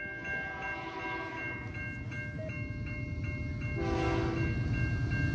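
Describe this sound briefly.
Grade-crossing bell ringing in steady rapid strikes as a freight train approaches.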